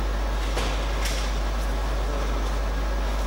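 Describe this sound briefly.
A steady low hum throughout, with scattered short clicks and knocks.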